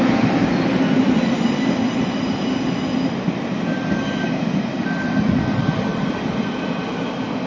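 Passenger coaches of a departing train rolling past: a steady rumble of wheels on rail with faint high wheel squeals, fading as the last coach goes by.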